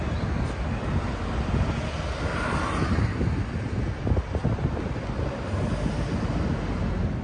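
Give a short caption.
Road traffic.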